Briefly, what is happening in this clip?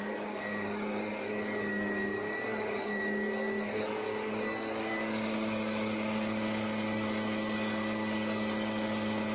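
Oreck upright vacuum cleaner running steadily as it is pushed over carpet: a motor hum with a thin high whine.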